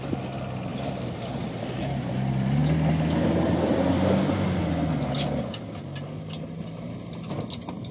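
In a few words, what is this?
truck engine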